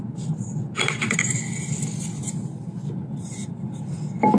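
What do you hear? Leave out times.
Hands unscrewing and sliding a carbon-fibre barrel shroud off an air rifle.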